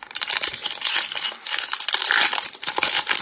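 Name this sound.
foil wrapper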